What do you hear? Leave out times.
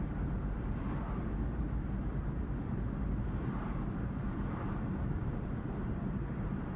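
Car cabin noise while driving at road speed: a steady low engine hum under tyre and road rumble.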